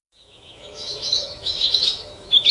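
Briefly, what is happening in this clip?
Birdsong.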